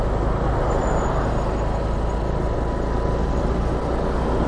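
Honda scooter engine running steadily at low speed under the load of pushing a second scooter that is out of fuel, with a steady low rushing noise over it.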